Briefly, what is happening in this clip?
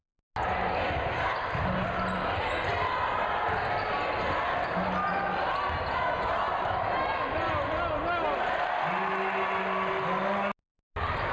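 Live gym sound of a basketball game: a ball bouncing on the hardwood court amid loud crowd voices and shouts.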